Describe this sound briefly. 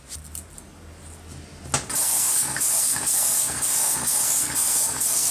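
Paint spray gun spraying grey primer onto a power drill's aluminium housing.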